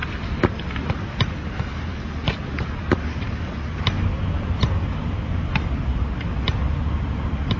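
Football being juggled: a dull knock each time foot or body touches the ball, about one a second, over a steady low rumble.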